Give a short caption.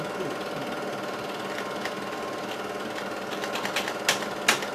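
8mm film projector running steadily: a continuous mechanical whirr with a steady hum.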